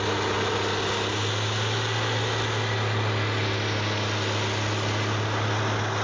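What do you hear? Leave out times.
Heavy diesel engine idling: a loud, steady, deep hum that does not change.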